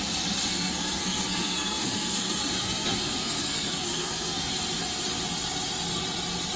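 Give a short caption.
BR Standard Class 4 4-6-0 steam locomotive standing with steam hissing steadily from around its cylinders, with no exhaust beat. A few short sharp knocks.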